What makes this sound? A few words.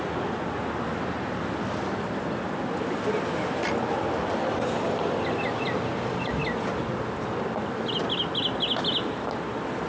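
croquet mallet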